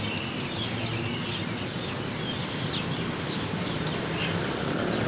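Steady outdoor background noise with scattered short, high animal chirps.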